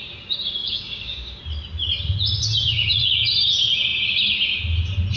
Convent of Santa Catalina de Siena, Oaxaca, Oax., Mexico - Dawn Birds After a Wedding
Recorded with a pair of DPA4060s and a Marantz PMD660